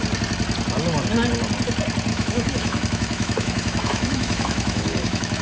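A small engine running steadily with an even, rapid beat, with brief snatches of voices over it.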